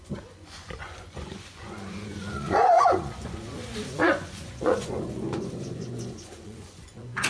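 A dog barking: one loud bark about three seconds in, then two shorter ones a second or two later.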